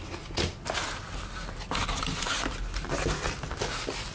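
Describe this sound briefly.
Accessory packaging being handled and opened by hand: cardboard box and plastic wrapping crinkling, with a few sharp knocks and taps.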